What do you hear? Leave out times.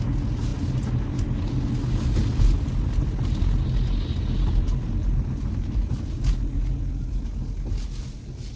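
Car driving, its low road and engine rumble heard from inside the cabin.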